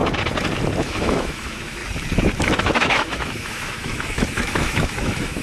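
Wind buffeting the microphone of a camera on a mountain bike riding fast down a dirt trail, over the crunch of the tyres and irregular clicks and rattles of the bike over rough ground.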